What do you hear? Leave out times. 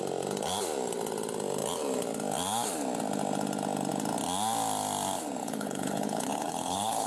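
Star Kut SKE-CS 22 petrol chainsaw running and being revved again and again.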